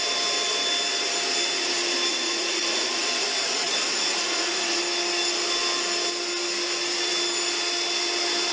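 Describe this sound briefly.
Small handheld vacuum cleaner running steadily with a constant whine as it is moved over a rug.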